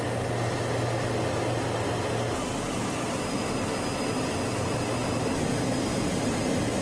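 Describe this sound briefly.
Steady jet aircraft engine noise, an even rushing sound with no tune.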